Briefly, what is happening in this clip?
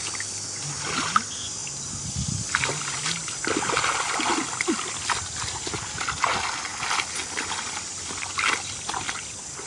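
Hands splashing and sloshing in shallow muddy water, groping through mud and weeds, with irregular small splashes and squelches. A steady high buzz runs underneath.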